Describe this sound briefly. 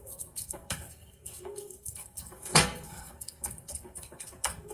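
Ground beef sizzling and crackling in a cast-iron skillet while a spatula scrapes and chops through it.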